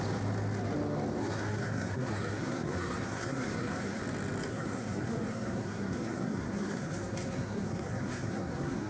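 Rivarossi D245 model diesel shunter running on its track, a small motor whirring, with light clicks from the wheels on the rails. Two short hooting tones sound near the start over a low hum.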